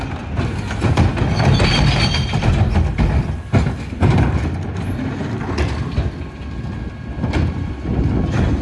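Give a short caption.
Mack LR rear-loader garbage truck at work: plastic recycling carts bang and clatter as they are tipped into the hopper.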